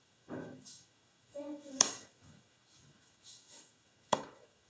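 Two sharp clicks of the plastic buttons on top of a Redmaine MS-208BT Bluetooth speaker being pressed, about two seconds and four seconds in. Faint voice-like sounds come before the first click.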